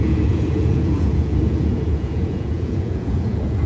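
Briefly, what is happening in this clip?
Passenger train coaches rolling out of the station on the rails, a steady low rumble of wheels on track as the train pulls away.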